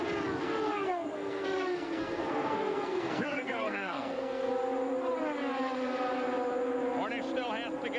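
Indy cars' V8 engines at racing speed going past. The pitch drops sharply as a car passes about three and a half seconds in and again near the end, with a steady engine note in between.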